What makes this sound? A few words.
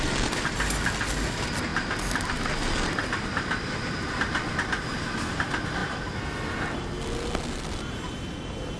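urban noise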